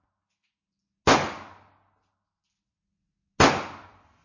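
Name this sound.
pistol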